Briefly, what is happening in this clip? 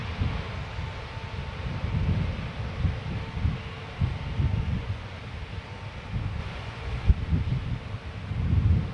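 Gusty wind buffeting an outdoor microphone, a low rumble that rises and falls unevenly.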